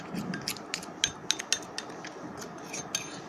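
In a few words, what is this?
spoon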